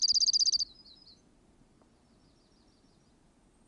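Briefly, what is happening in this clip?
Male slate-colored dark-eyed junco singing its trill.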